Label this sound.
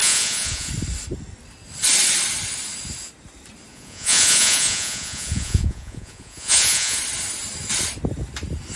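steam roller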